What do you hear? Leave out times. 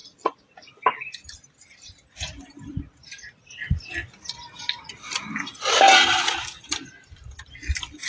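Soaked rice being ground to paste by hand on a flat grinding stone with a stone muller.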